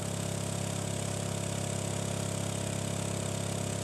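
Car-audio subwoofers driven by an Audiopipe APSM-1500 amplifier playing a 34 Hz sine test tone at full power: a loud, steady low drone with a buzzy stack of overtones. The amp is putting out about 990 watts into 1.94 ohms during a clamp test.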